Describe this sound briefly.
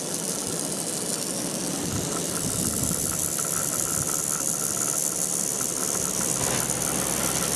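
Funicular haul rope and track-bed pulleys running just after the cable car has passed.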